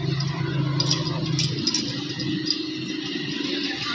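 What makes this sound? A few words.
metal parts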